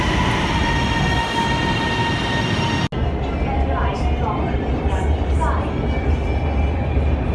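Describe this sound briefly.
Electric metro train at an elevated station platform.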